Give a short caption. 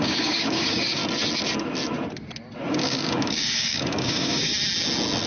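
Steady rushing noise of wind and water aboard an open boat on a river.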